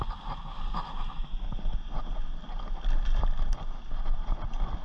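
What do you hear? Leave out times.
Rocky Mountain Thunderbolt mountain bike rolling over a dirt trail: a steady low rumble from the tyres with frequent rattling clicks from the bike.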